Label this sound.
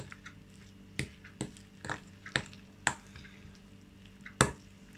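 fork in bowl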